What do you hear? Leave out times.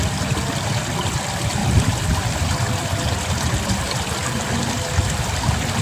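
Steady trickling and rushing of water flowing along a small irrigation ditch, with a low, uneven rumble underneath.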